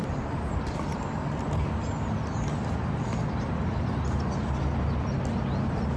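Steady low outdoor rumble, with a single soft thump about one and a half seconds in and a few faint high chirps.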